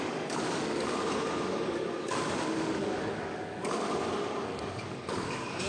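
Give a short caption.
Badminton racquets striking a shuttlecock.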